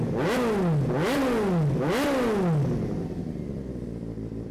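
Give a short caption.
Kawasaki Z800's inline-four engine idling through a loud aftermarket carbon-fibre slip-on exhaust.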